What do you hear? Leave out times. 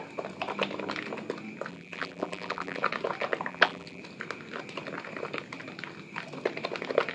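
Soaked Asepso Fresh Orange bar soap being squeezed and mashed by hand in thick lather: a continuous run of wet squelches and crackling foam bubbles.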